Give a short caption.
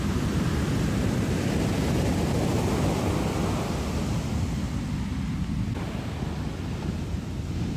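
Heavy surf breaking on a sandy beach.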